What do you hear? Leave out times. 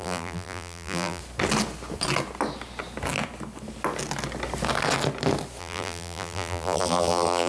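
Old upholstery being stripped off a wooden chair seat: metallic clicks and snaps as pliers pull tacks and staples.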